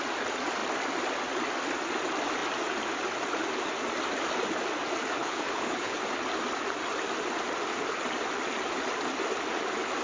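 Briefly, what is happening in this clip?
Shallow rocky stream running steadily, water rushing and splashing over stones.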